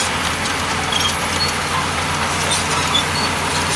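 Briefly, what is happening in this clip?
Heavy diesel construction machinery at work.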